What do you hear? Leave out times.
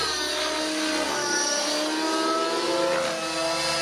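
O.S. MAX-55HZ two-stroke glow engine and rotor of a JR Vibe 50 RC helicopter running at flying speed.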